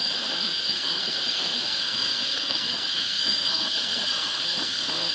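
A loud, steady high-pitched hiss with a constant thin whine riding on it, and faint irregular low sounds underneath.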